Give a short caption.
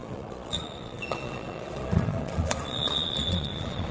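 Sports shoes squeaking briefly on an indoor court, with sharp knocks of a ball bouncing and low thuds of players moving.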